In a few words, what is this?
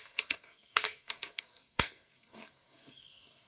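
BB gun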